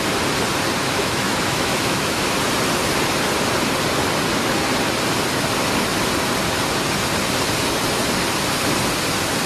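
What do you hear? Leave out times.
Steady hiss of rain throughout.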